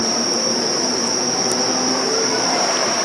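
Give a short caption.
A steady high-pitched tone that never breaks, over faint low tones that come and go.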